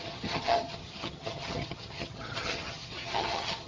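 Soft-bristled wheel brush scrubbing a soapy alloy wheel: faint, irregular swishing strokes as it works over the spokes and in between them toward the wheel barrel.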